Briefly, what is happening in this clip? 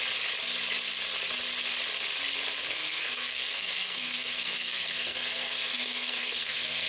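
Chicken pieces sizzling as they fry in hot oil in an aluminium pot.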